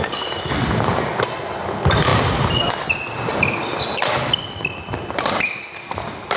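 Badminton play in a large sports hall: rackets striking shuttlecocks in sharp, irregular cracks, with short high squeaks of court shoes on the floor between them.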